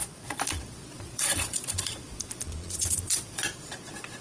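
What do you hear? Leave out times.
Small steel bolts, lock washers and nuts clicking and tapping against a metal mounting bracket as they are fitted by hand.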